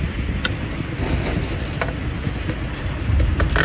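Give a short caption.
An air-conditioner line cover being slit lengthwise, heard as a series of short clicking, scraping cuts.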